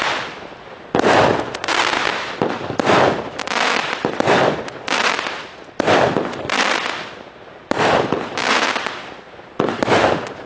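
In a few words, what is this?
firework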